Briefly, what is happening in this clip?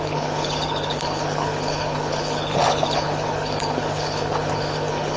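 Night insects, crickets, chirping in a steady, evenly spaced high pulse.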